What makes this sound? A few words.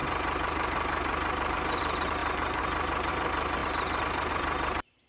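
engine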